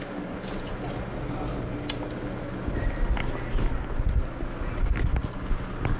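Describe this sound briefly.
Handling noises inside an air handler cabinet.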